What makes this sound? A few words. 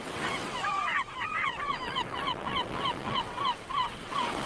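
waves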